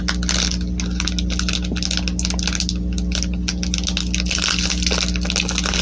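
Foil wrapper of a Pokémon Lost Thunder booster pack crinkling and crackling in a rapid patter of small clicks as fingers work at it to tear it open, with a louder crinkle near the end.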